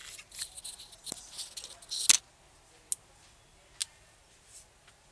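Small sharp clicks and scrapes of a precision screwdriver and fingers working the screws and metal midframe of an opened smartphone. The clicks come in a quick cluster, the loudest a little over one and a half seconds in, followed by two lone ticks about a second apart.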